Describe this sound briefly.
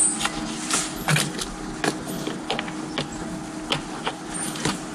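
Screwdriver working the screws of a plastic air filter housing: scattered small clicks and taps of metal on plastic.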